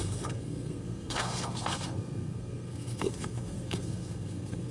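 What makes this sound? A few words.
marker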